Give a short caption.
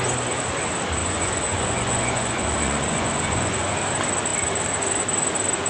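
Steady high-pitched chorus of insects in tall grass and brush, one unbroken shrill tone.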